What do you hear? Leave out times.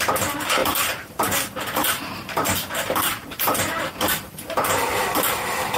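Niceday mini stepper being worked in steady stepping.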